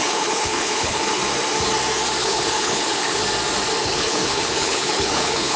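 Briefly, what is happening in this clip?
Hair dryer blowing steadily: a constant rushing of air with a faint steady hum.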